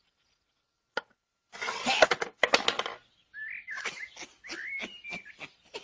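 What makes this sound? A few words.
chess pieces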